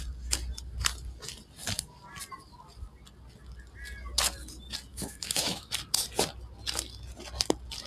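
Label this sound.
footsteps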